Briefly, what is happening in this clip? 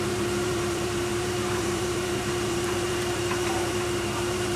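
An engine idling steadily: a constant drone with a fixed hum note that does not change.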